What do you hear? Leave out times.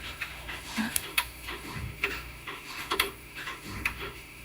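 Hermle 451-050H grandfather-clock movement ticking faintly and steadily.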